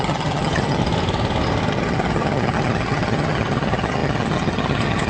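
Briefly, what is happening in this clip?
Small fishing boat's engine idling steadily.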